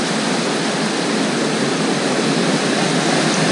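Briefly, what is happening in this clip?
Steady wash of surf along a rocky shore, mixed with wind on the microphone.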